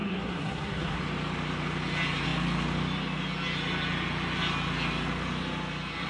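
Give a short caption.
Lucas Mill swing-blade sawmill's engine running under load as the circular blade cuts through a log.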